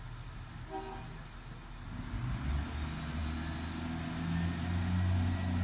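Irish Rail 22000-class InterCity Railcar's diesel engines idling low, then opening up about two seconds in to a deep, steady drone that grows louder as the train pulls away.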